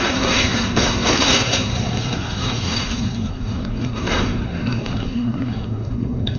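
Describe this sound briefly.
Close-up table noises of a meal being eaten by hand.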